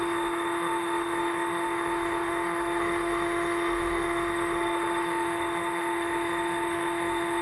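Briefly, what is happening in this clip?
FPV flying wing's electric motor and propeller running at steady cruise throttle, heard from the onboard camera: a constant whine of several steady tones over a rush of airflow noise.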